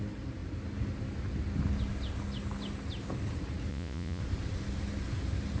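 Safari vehicle's engine running steadily with a low hum while driving. About one and a half seconds in, a bird calls a short run of about five quick, descending high notes.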